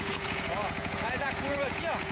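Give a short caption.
Tobata Yanmar TC 10 walking tractor's single-cylinder diesel engine running steadily under way on a dirt road.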